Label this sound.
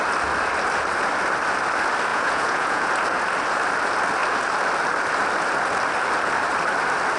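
audience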